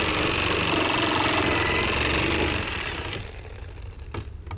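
Skil reciprocating saw with a Milwaukee nail-embedded wood-cutting blade, running as it cuts through the nails between a pallet board and its stringer. The cut grows louder about a second in, and the saw stops a little past halfway.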